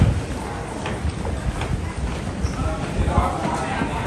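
Footsteps of people walking along a carpeted corridor, an uneven run of dull thuds about two a second, the loudest just after the start, with voices in the background.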